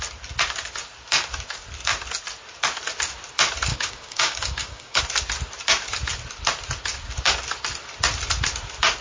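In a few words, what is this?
ticking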